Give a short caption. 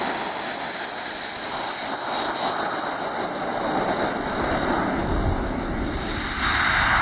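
Evojet model jet turbine running at high power on the takeoff run of a Super Sonic delta-wing RC jet.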